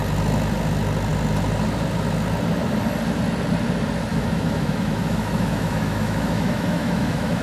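JCB backhoe loader's diesel engine running steadily while the machine works its front loader bucket through loose soil.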